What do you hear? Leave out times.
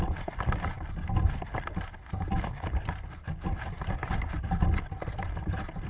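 Wind buffeting and handling noise on a fast-moving camera's microphone.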